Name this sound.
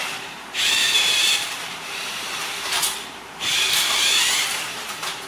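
RC car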